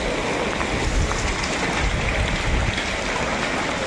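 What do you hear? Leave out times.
Heavy rain falling steadily on a flooded street, a continuous hiss over the floodwater with a few drops ticking close by.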